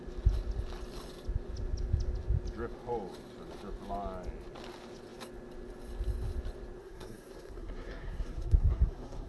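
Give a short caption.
Handling of thin wire garden stakes and a plastic bag while pinning drip irrigation lines: scattered light metal clinks, knocks and rustling.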